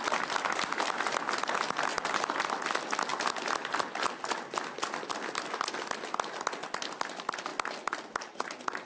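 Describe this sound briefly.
Audience applauding.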